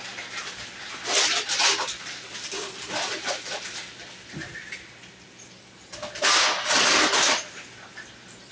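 Plastic bag of frozen potato logs crinkling as it is handled, in two bursts, one about one and a half seconds in and a longer one about six and a half seconds in.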